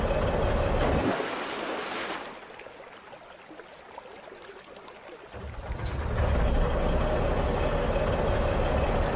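A steady engine-like drone, broken about a second in by a splash as a toy dump truck drops into muddy water. A quieter stretch of watery hiss follows, and the drone returns about six seconds in.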